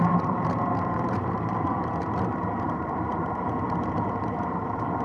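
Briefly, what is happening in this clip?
ATV engine running under way, its pitch rising and falling as the throttle changes, with a few sharp knocks along the way.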